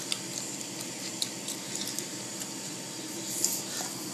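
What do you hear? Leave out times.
Automatic soft-cloth car wash heard from inside the car: a steady low machinery hum with scattered, irregular taps and crackles of water and cloth strips hitting the car body.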